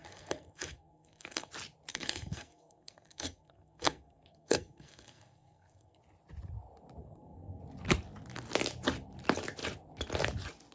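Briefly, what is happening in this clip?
Hands squeezing and kneading a large lump of slime, trapped air popping and clicking in irregular bursts of sharp crackles.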